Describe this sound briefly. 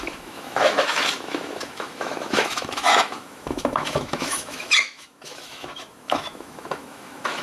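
Paper-pulp egg trays being handled and laid into a plastic tub.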